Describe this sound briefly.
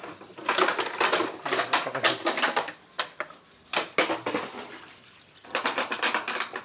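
Siberian Husky chewing and pushing a crushed plastic bottle about, the thin plastic crackling and crunching in repeated bursts.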